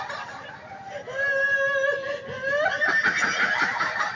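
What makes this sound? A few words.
laughter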